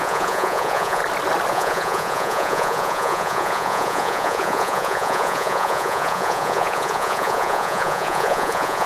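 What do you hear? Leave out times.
River water flowing, a steady, even wash of water noise.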